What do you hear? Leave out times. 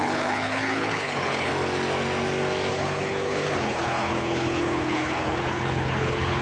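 Engines of two drag cars, the 1968 Pontiac Firebird's 670 hp engine among them, running loudly at idle at the line.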